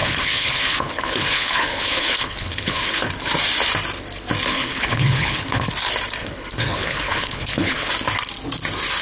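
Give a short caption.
A hand rubbing and squishing butter with icing sugar, salt and instant coffee in a bowl, creaming them together. The mix scrapes against the bowl's sides, with frequent irregular small knocks.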